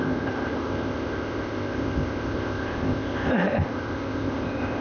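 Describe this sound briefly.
A steady mechanical hum holding several fixed tones.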